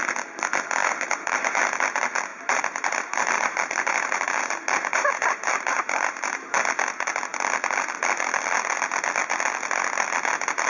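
Ground fountain firework spraying sparks: a steady hiss with dense crackling.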